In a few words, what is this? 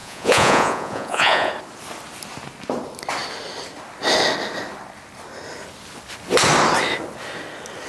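breathing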